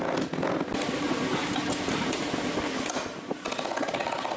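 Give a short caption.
Workshop tool noise on a car body shell.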